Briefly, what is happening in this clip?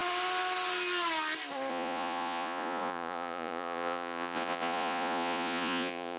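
Sport motorcycle engines revving hard at speed as the bikes ride past, the pitch climbing through each gear and dropping sharply at the shifts several times.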